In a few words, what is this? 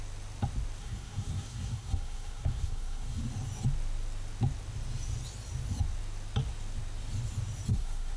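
whetstone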